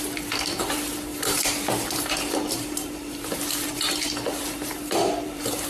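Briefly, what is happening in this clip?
Hands pressing and kneading a sticky date-and-nut mixture in a stainless steel bowl, with irregular knocks and scrapes of fingers and mixture against the metal.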